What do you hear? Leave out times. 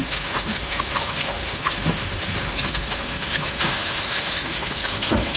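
Pork ribs frying in hot oil in a wok.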